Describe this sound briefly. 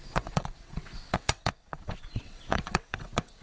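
Irregular clicks and knocks of metal and hard plastic as a motorcycle seat's hinge bracket is fitted back onto its mount and bolted.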